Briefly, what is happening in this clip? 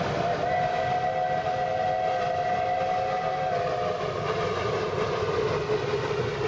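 Whistle of a 764-series narrow-gauge steam locomotive blowing long blasts: a steady two-note blast.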